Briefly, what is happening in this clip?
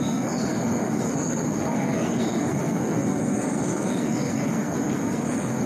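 Tropical rainforest ambience: a steady, high-pitched insect drone over a continuous low rush, with scattered short bird chirps and whistles.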